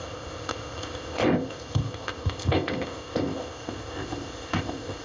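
Hand ratchet with a 1/2-inch socket working a bolt up under a truck's front fender: a handful of separate clicks and clanks of metal, uneven, about one every half second to a second.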